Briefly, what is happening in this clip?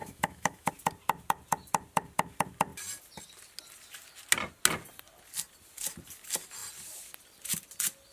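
Cleaver chopping vegetables on a wooden cutting board.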